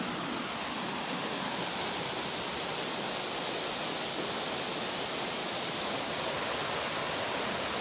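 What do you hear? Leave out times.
Mountain brook and a small waterfall cascading over granite ledges: steady rushing water, a little louder mid-way.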